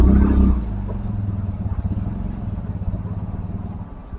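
A vehicle engine running close by: a loud low rumble for about the first second, then a steadier, quieter, evenly pulsing run that slowly fades.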